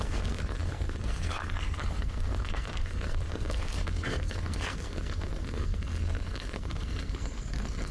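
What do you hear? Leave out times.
Raindrops pattering irregularly on an umbrella, scattered taps and crinkles over a steady low rumble.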